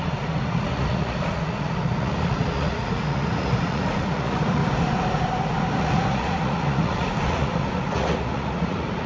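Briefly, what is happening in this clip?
Taiwan Railways EMU900 electric multiple unit pulling out of the station and accelerating past. Its traction motors give several whining tones that rise slowly in pitch. Under them a steady low rumble grows louder as the cars go by.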